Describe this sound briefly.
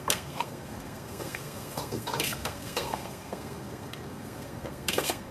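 A metal ladle scraping and clanking against a large 50 cm wok, in quick runs of strokes, as a stir-fry is scooped out and plated.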